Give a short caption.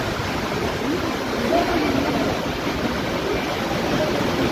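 Heavy rain falling, a steady, even hiss.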